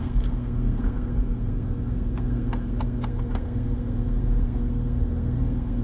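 A laptop touchpad or mouse button clicked several times, light clicks grouped mostly around the middle, as the battery status pop-up is opened, over a steady low hum.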